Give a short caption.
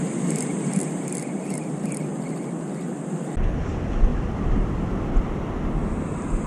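Surf washing up on a sandy beach, a steady rushing wash with wind buffeting the microphone.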